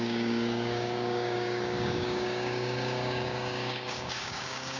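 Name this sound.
fire pump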